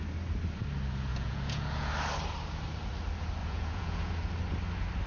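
A car driving on a wet road, heard from inside the cabin: a steady low engine and tyre hum. About two seconds in, another vehicle swishes past and fades.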